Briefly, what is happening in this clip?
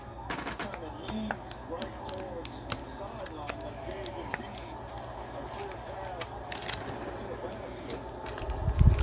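A trading card pack's wrapper being torn open and crinkled.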